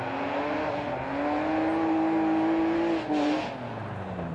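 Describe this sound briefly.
BMW 325 coupe rally car's straight-six engine revving hard, its pitch climbing and dropping again and again as it accelerates, shifts and lifts over a gravel stage.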